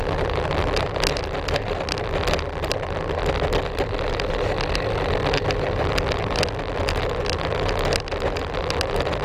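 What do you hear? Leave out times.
Steady rushing noise of a bicycle being ridden: wind on the camera's microphone and tyres rolling on the trail, with scattered small clicks and rattles.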